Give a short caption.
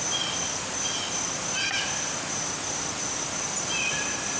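High-pitched insect chirping in a steady, even pulse, with scattered faint clicks.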